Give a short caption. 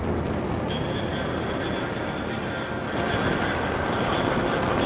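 Proton-M rocket climbing after liftoff, its engines giving a steady rumble. A voice comes through at intervals over the noise.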